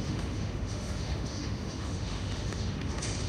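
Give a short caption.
Outdoor street ambience: small birds chirping many times in short, scattered calls over a steady low rumble.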